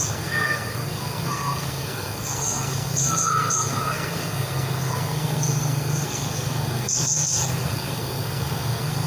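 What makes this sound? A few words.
insects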